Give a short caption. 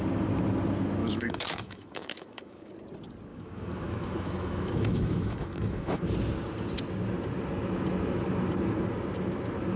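Steady low rumble of a car driving, heard from inside the cabin.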